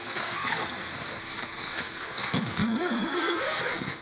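A person groaning and breathing hard after inhaling CS gas: a falling vocal cry early on, then a loud wavering groan that swings up and down in pitch through the second half.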